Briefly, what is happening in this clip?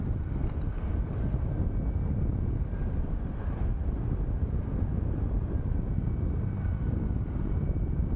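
Steady wind rush and rumble on the microphone of a moving motorcycle, with engine and road noise underneath.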